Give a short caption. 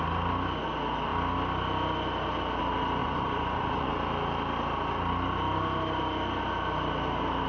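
Treefarmer cable skidder's diesel engine running under load while dragging a hitch of logs, its pitch rising and falling again and again as the throttle changes.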